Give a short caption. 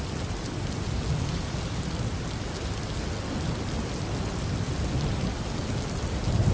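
Steady heavy rain with rolling thunder.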